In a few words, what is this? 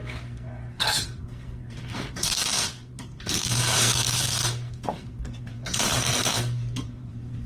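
MIG welder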